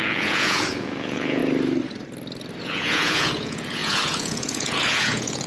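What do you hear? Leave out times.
Motorcycles passing one after another.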